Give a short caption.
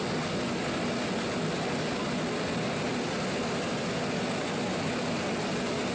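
A 1925 Gardner 4T5 oil engine running steadily at a constant speed.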